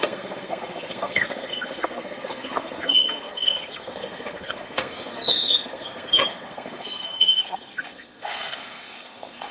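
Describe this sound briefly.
A flock of chickens feeding: hens clucking and chicks peeping in short high calls. There are scattered small clicks and a few brief bursts of wing flapping.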